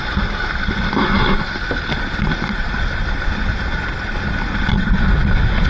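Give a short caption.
Water slapping and lapping against a plastic kayak hull as it moves across choppy water, over a steady low rush of wind and water on a hull-mounted camera, with a few sharp knocks on the hull.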